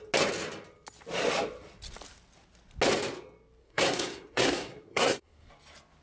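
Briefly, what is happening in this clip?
Rubber mallet striking a sheet of mild steel laid over a steel train rail, bending it into shape: about ten clangs at uneven intervals, each with a short metallic ring.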